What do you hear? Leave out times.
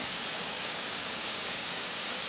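Waterfall pouring into its plunge pool: a loud, constant rushing noise that stays level throughout. A thin, high, steady whine runs above it.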